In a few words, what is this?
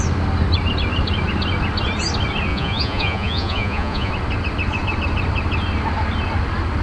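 bird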